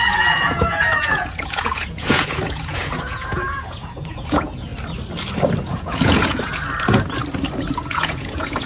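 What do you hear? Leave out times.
Sweet potatoes being rinsed in a plastic basin of water and set into a metal cooking pot, giving sloshing water and several sharp knocks as they land. Chickens cluck and a rooster crows in the background.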